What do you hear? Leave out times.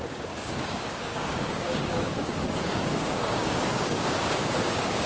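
Wind on the microphone and the sea rushing past the hull of a sailing yacht under way, a steady noisy rush.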